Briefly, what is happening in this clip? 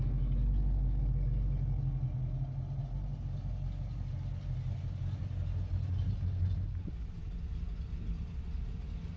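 A classic car's engine running with a deep, steady note as the car drives slowly past.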